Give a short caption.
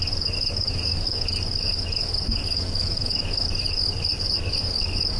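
Crickets chirping.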